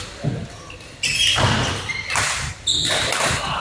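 Badminton play in a large echoing hall: rackets striking the shuttlecock and players' feet thudding on the court, as a series of sharp knocks.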